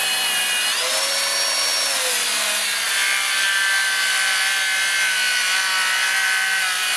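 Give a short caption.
Cordless plunge track saws cutting into a timber beam.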